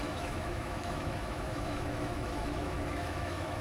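Churros frying in a wide wok of hot oil: a steady sizzle and bubbling over a continuous low rumble.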